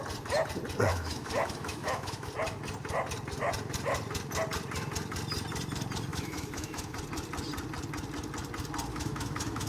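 A dog barking in a steady run of about two barks a second, stopping about three and a half seconds in, over the steady running of a Kubota two-wheel walking tractor's single-cylinder diesel engine.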